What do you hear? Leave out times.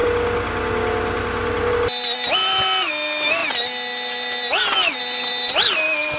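Moffett M8 truck-mounted forklift's engine running steadily.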